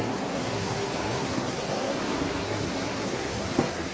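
River rapids: water rushing and churning over rocks in a steady wash, with one brief tap near the end.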